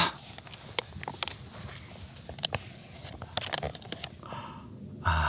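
A man's long, delighted 'ooh' that rises and falls in pitch, then soft crinkles and clicks of a plastic freeze-dried meal pouch being handled, with a short vocal sound near the end.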